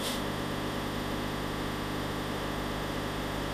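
Steady electrical mains hum in the audio chain: a constant buzz made of many even tones that does not change.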